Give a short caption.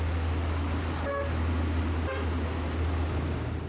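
Heavy traffic on a rain-soaked, flooded road: the steady hiss of rain and tyre spray.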